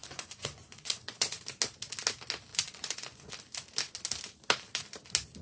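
Wood fire crackling in an open fireplace: irregular sharp pops and snaps, several a second.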